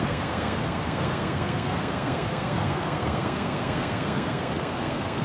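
Sea surf washing against a rocky shore below: a steady rush of breaking waves and foam.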